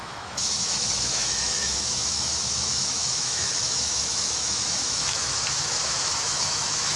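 A 400-watt fog machine spraying fog: a steady hiss that comes on suddenly about half a second in, with a low hum beneath it. A short click sounds near the end.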